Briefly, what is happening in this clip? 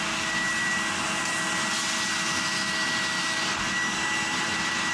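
1988 Numatic Henry HVR200 cylinder vacuum cleaner running steadily with a high whine.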